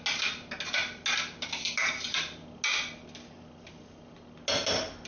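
Metal spoon scraping and knocking against the inside of a blender jar to get thick pepper sauce out, about three quick strokes a second, then a louder clatter about four and a half seconds in.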